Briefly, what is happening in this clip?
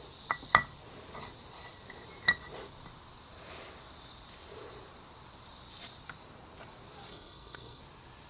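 Hands fitting a piston, steel wrist pin and connecting rod together: scattered light metal clicks and clinks, a couple of them ringing briefly.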